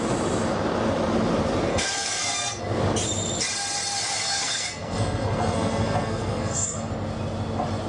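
InterCity 125 High Speed Train passing close by: Mark 3 coaches rolling past with wheel and rail noise, then the rear diesel power car goes by, its engine running steadily as the train moves away.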